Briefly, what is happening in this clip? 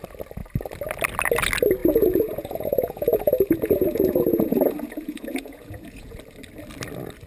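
Muffled water sound through an underwater camera housing.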